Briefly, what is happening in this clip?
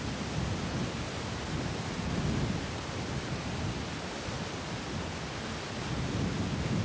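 Wind buffeting an outdoor camcorder microphone.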